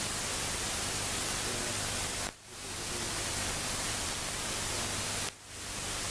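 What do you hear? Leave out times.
Steady hiss and low hum from old camcorder videotape audio, with no clear sound of its own.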